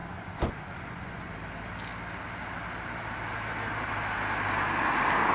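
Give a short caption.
Motor vehicles on a nearby road.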